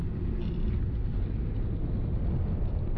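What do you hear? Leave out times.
Wind rushing over the microphone of a camera riding on a moving bicycle.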